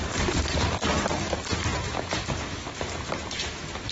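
Hoofbeats of an APHA sorrel overo gelding moving under saddle on the soft dirt footing of an indoor arena: dull thuds with sharper knocks, several a second in an uneven rhythm.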